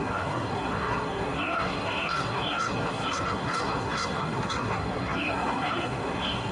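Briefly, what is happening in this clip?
Birds calling and chirping, many short calls all through, over a steady background rush.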